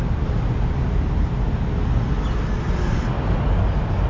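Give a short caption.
Steady city road traffic noise, a low even rumble of passing vehicles.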